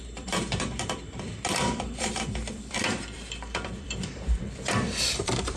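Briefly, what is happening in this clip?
Close handling noise: a shirt sleeve and arm rubbing and bumping against the recording phone, with irregular clicks and knocks and a few louder thumps, as hands work the wire terminals on a dishwasher's heating element.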